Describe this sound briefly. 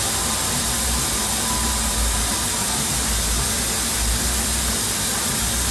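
MultiCam MG series CNC router running, with a steady airy hiss and a thin high whine from the spindle and dust-collection air.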